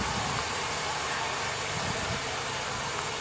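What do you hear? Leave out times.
Steam locomotive No. 824, standing in steam, gives off a steady hiss with a faint low hum beneath it.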